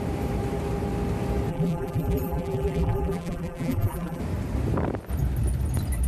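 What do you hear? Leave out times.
Road noise of a car driving at steady speed, heard from inside the cabin.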